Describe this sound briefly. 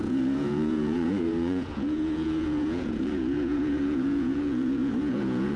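Enduro dirt bike engine revving hard while riding off-road, its pitch climbing and dropping again and again as the throttle is opened and shut.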